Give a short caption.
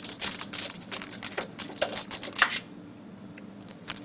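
A screwdriver turning out a small screw from a steel computer case frame.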